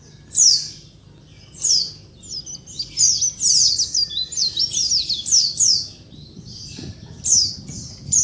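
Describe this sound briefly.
A flock of white-eyes (pleci) chirping: many short, high calls overlapping in rapid runs, broken by a few brief pauses.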